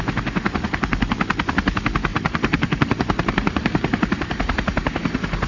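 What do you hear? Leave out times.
Helicopter running steadily, its rotor beating in a fast, even chop with a deep engine drone beneath.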